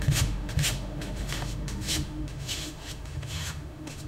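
A tarot deck being shuffled by hand: a run of soft, irregular swishes of cards sliding over one another, fewer near the end.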